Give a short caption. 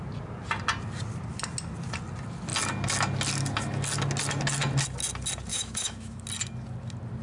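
Hand socket ratchet clicking in quick runs as it backs out the 15 mm brake caliper bracket bolts.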